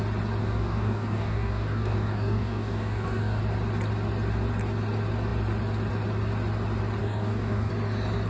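A steady low hum from a running fan or appliance motor, even in level throughout.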